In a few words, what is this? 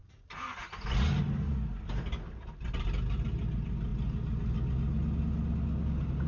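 car engine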